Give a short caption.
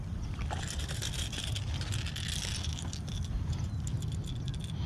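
Small smallmouth bass shaking on a Super Spook topwater lure as it is landed.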